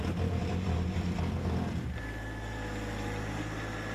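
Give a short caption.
Tractor engine running steadily at idle, an even low hum.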